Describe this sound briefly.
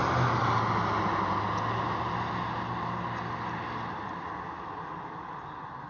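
Fire engine passing close by and driving away.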